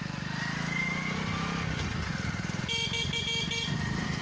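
A vehicle's engine running at low speed, with a horn beeping four times in quick succession about three seconds in.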